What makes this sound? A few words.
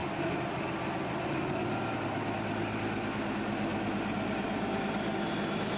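diesel locomotive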